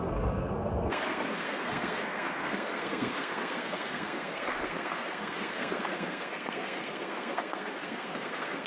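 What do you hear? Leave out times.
Shallow creek water running over a pebbly riffle, a steady rush.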